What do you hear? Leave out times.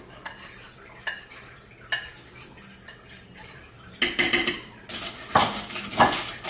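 A spoon scraping and tapping a bowl with a few light clicks.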